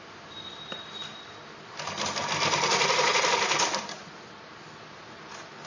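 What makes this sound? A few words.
sewing machine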